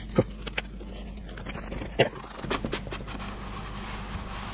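Cardboard model-train box being handled: a few sharp taps and knocks against the desk, then a steady sliding hiss as the outer card sleeve is worked off the box.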